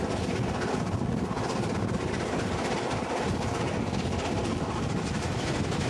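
BR Standard Class 7 'Britannia' Pacific steam locomotive running at speed, its rapid exhaust beats mixed with wheel and rail noise and wind rushing past an open coach window.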